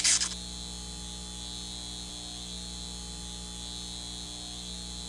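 A loud hit with a short rattle, then a steady electrical hum with several fixed pitches that runs on at a lower level and cuts off just before the end.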